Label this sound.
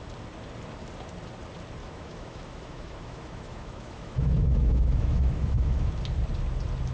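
thunderstorm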